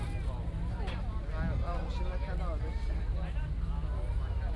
南大路觀光夜市, Hsinchu City - walking through the night market
Walking through the night market, Traffic sound